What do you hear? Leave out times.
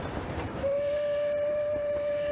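Running noise of La Trochita narrow-gauge steam train's moving carriages.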